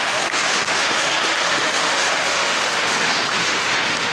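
A crowd of many people applauding, a dense steady clatter of clapping hands that starts to die away near the end.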